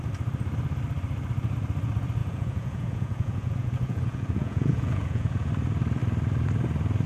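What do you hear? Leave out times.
Several motorcycles running in a group.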